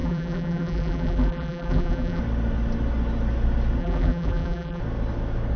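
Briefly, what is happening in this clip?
Car engine and tyre noise heard from inside the cabin while driving slowly.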